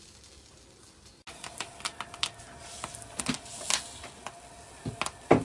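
A flat metal spatula tapping and scraping against banana-leaf-wrapped wheat ada on a black griddle: a run of sharp clicks with a few louder knocks, starting about a second in. A faint sizzle of the leaf packets cooking runs underneath.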